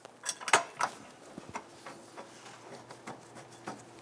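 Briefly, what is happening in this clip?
Hand ratchet wrench clicking in several quick runs, with metal clinks, as the crossmember bolts are run in.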